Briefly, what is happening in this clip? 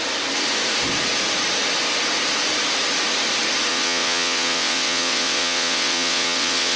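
Steady loud rush of a Boeing 747-400's air-driven hydraulic pumps running hard on ground pneumatic air to swing the landing gear.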